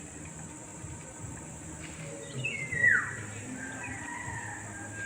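A bird calling: a sharp whistle sliding steeply downward about three seconds in, then a thin, steady whistled note held for about two seconds.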